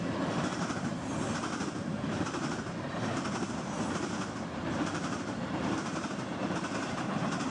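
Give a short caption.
Freight train's tank cars and hopper cars rolling past at speed, steel wheels clicking over the track in a steady rhythm under a constant rumble and rattle of the cars.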